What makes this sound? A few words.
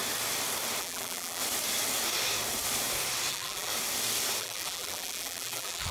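hose spray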